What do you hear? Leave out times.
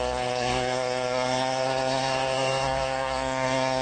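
Two-stroke chainsaw at full throttle ripping a log lengthwise in a freehand milling cut, with a steady high engine note.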